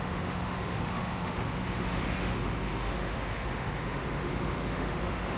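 Steady road traffic noise from a busy highway, with a constant low hum under it.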